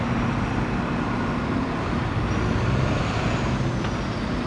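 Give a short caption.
Ferrari F1-75 Formula 1 car's turbocharged 1.6-litre V6 hybrid engine running out on track.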